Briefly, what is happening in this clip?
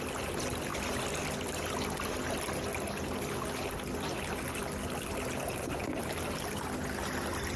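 Pedicure spa chair's whirlpool jet churning water steadily in the foot basin.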